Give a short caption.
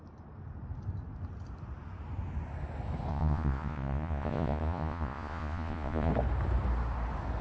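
Road traffic: cars and a pickup truck driving over a railroad crossing.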